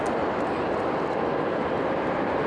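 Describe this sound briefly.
McDonnell Douglas MD-11 tri-jet freighter landing.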